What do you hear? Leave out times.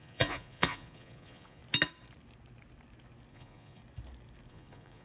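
A spatula clanking and scraping against a stainless steel pan while stir-fried mung bean sprouts and beef are tossed, over a faint sizzle.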